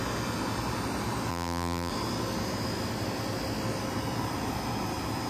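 A 2004 Goodman PHK036 3-ton packaged heat pump running in cooling mode: a steady low hum with an even rush of air from the fan.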